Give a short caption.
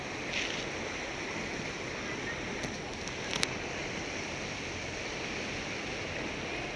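Floodwater of the swollen Manjira River rushing steadily.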